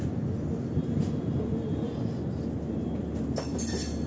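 LHB passenger coach running through a station, heard from its open door: a steady rumble of wheels on rail, with a few sharp clicks near the end.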